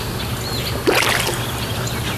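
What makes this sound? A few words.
lure splash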